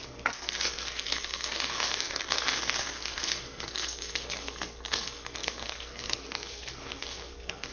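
Plastic seasoning packet crinkling as it is handled, densest in the first half and thinning out after.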